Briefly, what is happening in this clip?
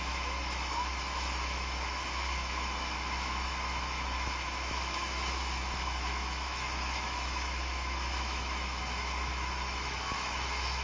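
Boat engine running steadily under way, a constant drone with a heavy low rumble.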